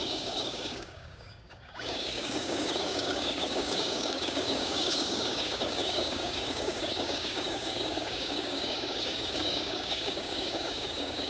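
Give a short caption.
Battery-powered RC car running hard on loose gravel: a high electric-motor whine over the hiss and crunch of its tyres spraying gravel and dust.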